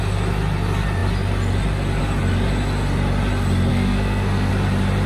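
Heavy diesel engine of earthmoving machinery running steadily under load, its pitch rising slightly over the middle seconds.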